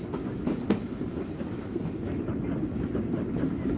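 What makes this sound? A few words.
model train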